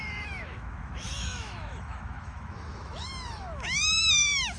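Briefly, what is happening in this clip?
Kittens meowing.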